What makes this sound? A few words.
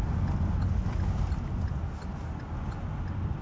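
car interior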